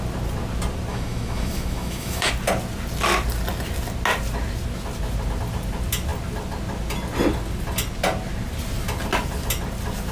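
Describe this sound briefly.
Rubber spatula knocking and scraping against a serving bowl as thick hummus is scraped into it.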